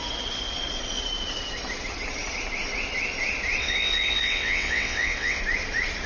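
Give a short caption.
Wild birds calling in the background.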